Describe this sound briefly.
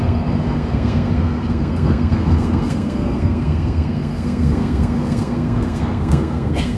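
London Underground Northern line train pulling out of the station and gathering speed into the tunnel.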